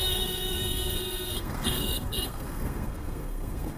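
A vehicle horn honks one long blast of about a second and a half, then two short toots. Underneath is the steady low rumble of wind and road noise from riding.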